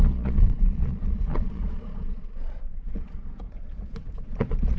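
Mountain bike ridden on a trail, recorded close to the bike: a steady low rumble of tyres and wind on the microphone, with scattered knocks and rattles from the bike, the sharpest about four and a half seconds in.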